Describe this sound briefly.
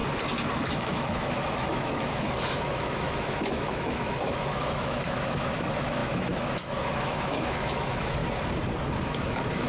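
Volvo VNL860 semi tractor's diesel engine idling steadily.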